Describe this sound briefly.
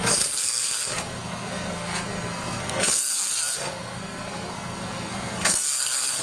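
Mac Tools MIG welder welding the rusted exhaust joint between the catalytic converter and the pipe, a steady buzz and crackle.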